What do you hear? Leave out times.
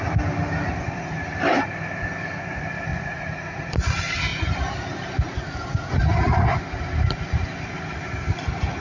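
Ural 6x6 military truck driving slowly away at low revs, its engine a steady low rumble.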